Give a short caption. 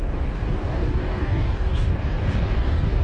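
Wind noise on the microphone of a handlebar-mounted action camera on a bike ridden at full throttle: a loud, unsteady low rumble with an even hiss above it.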